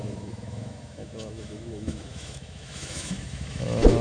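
An engine running steadily in the background as a low hum, with faint voices talking about a second in.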